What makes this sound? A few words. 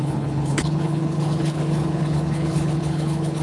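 kitchen appliance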